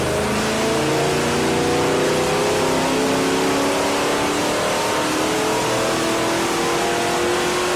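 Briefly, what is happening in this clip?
331 cubic-inch small-block Ford V8 running on an engine dyno during a test run.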